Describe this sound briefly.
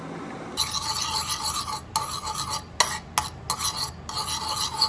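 Metal spoon stirring and scraping a thick paste around a bowl, in uneven strokes with short breaks.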